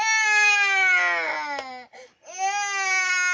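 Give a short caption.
A young child crying in four long wails, each sliding down in pitch, with short catches of breath between them.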